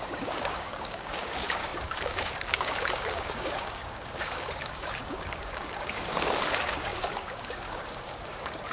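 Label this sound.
aquarium water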